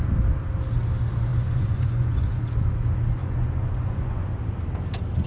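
Steady low rumble with a faint hiss over it, even throughout and with no clear tones or rhythm.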